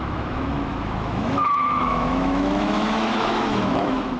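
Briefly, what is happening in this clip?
Cars driving past on a city street, their engines revving as they pull away.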